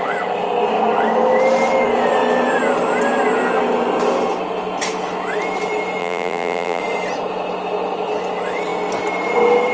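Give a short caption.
Electric hydraulic pumps and drive motors of a 1/10-scale hydraulic RC Caterpillar D11 bulldozer running.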